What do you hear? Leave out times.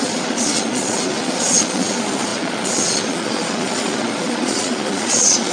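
A rolling-highway freight train, low-floor wagons loaded with lorries, running past on the rails with a steady rumble and hum.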